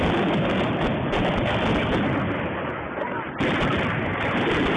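Fireworks display: a dense, continuous barrage of rapid, very loud bangs from many shells bursting at once, easing briefly just after three seconds before another loud surge.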